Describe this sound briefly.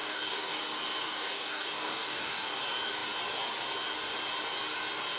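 Handheld hair dryer blowing steadily on wet hair to dry it straighter, a continuous airy rush with a faint steady whine.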